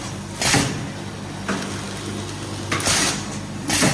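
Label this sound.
packing machine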